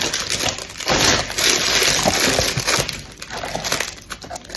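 Clear cellophane treat bag crinkling in irregular crackles as it is handled and the tie at its neck is worked loose, louder in the first couple of seconds and fainter after.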